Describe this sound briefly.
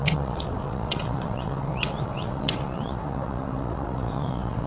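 Birds chirping with many short rising calls over a low, steady background.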